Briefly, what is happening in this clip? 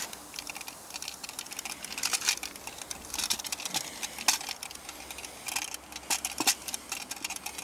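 Wooden spatula scraping and knocking food out of metal pans onto a wooden plate: bursts of quick clacks and scrapes.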